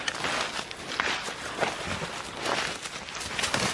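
Footsteps hurrying through dry leaf litter and brush, with irregular rustling and crackling of leaves and twigs.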